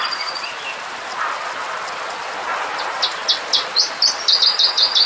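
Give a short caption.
Birds chirping.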